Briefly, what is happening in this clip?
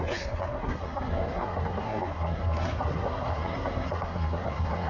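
Running sound inside an Osaka 200 series New Tram, a rubber-tyred automated guideway train, cruising at steady speed: a steady low rumble with a steady hum and a few faint clicks.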